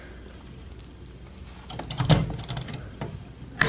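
Small hard-plastic clicks and rattles from LEGO pieces being handled as a minifigure is set into the model's cockpit, after a quiet start. A sharp plastic click comes near the end as the cockpit canopy is snapped shut.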